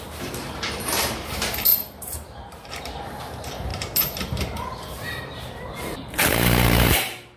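Cordless impact wrench hammering in two bursts near the end, about a second and then half a second, running down the nut on the scooter's CVT variator (front drive pulley) during reassembly. Before that, a few light clicks of metal parts and tools being handled.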